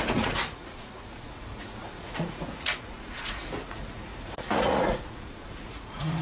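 Computer hardware being handled on a workbench, with a few clicks at the start, a sharp click about two and a half seconds in, and a louder knock about four and a half seconds in, as a desktop PC case is moved aside and a laptop is set down on the desk mat.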